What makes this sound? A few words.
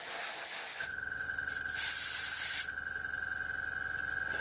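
airbrush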